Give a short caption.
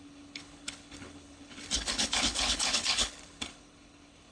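Celery stalk being grated very finely on a hand grater.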